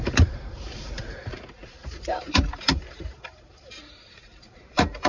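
Sharp clicks and taps of small objects being handled and put away inside a car: a few near the start, two more in the middle, then a quick run of clicks near the end.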